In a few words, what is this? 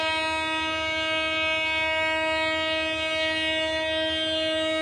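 train horn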